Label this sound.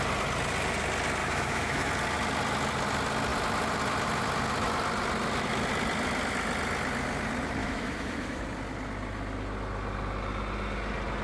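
tractor engine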